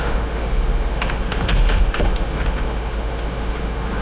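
A few faint, scattered clicks of a computer keyboard over a low steady hum.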